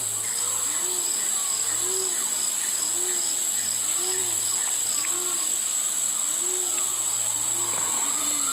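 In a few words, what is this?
animal call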